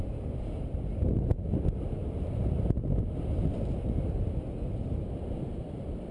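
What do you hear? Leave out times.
Wind rushing over the camera microphone as a paraglider glides in to land: a steady, low rumbling buffet of airflow noise.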